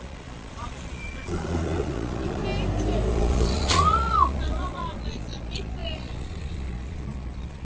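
Street noise: a low vehicle rumble with indistinct voices, swelling to its loudest about three and a half to four and a half seconds in, with a short rising-and-falling squeak and a click near the peak.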